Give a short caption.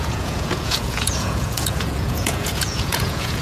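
Water spinach shoots being snapped off by hand among leafy plants: scattered short sharp snaps and rustles at uneven intervals over a low steady wind rumble.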